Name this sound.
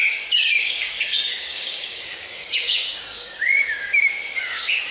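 bird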